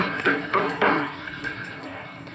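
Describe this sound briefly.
A metal ladle knocking and scraping against a steel kadai of curry.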